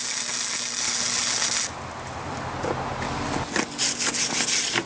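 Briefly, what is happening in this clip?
Flux-core wire welder running a short weld bead on the steel patch.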